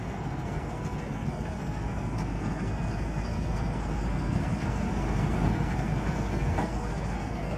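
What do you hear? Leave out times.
Mahindra combine harvester running under load while cutting standing rice.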